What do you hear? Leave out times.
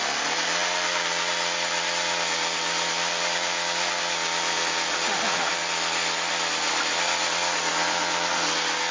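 Toyan four-stroke RC model engine running loud and rough on a dart blaster.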